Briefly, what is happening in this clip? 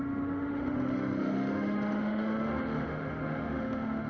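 Triumph Tiger Sport's three-cylinder engine, heard from on board while riding, revving up and easing off again and again, its pitch rising and falling several times as it accelerates and slows.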